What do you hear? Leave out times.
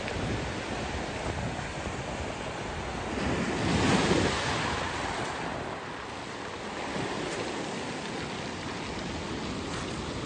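Ocean surf washing up a pebble beach.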